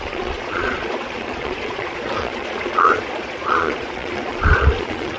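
Small stream running steadily into a rock pool, with a few short gurgling blips and a low thump about four and a half seconds in.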